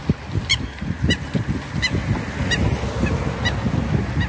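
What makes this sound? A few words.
goose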